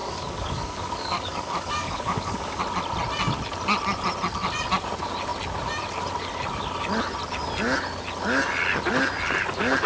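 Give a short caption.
Greylag geese calling.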